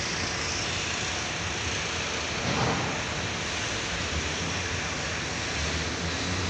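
Steady wind noise and open-air hiss on an open ship's deck, with a brief drop-out at the very start and a slight swell about two and a half seconds in.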